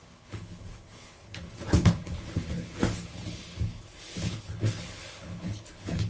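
Hand handling a small object beside a cat: a series of light knocks and rustles, the loudest pair about one and a half seconds in, over a faint low rumble.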